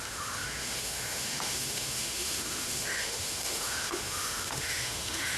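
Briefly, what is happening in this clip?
Minced chicken sizzling in a pan of fried onion masala as it is stirred in with a wooden spatula.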